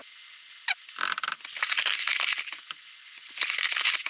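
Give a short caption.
All-purpose flour poured from a stainless measuring cup into a ceramic ramekin, the cup clinking and scraping against the rim.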